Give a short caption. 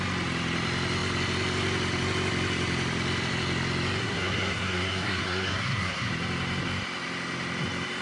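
BMW S1000RR's inline-four engine idling steadily.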